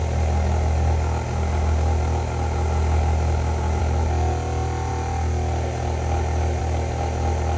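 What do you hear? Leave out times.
A few sharp clicks.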